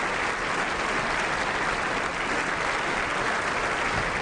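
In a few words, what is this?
applause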